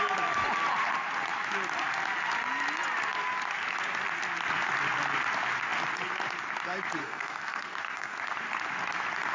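A large banquet audience applauding, dense, sustained clapping that holds steady throughout.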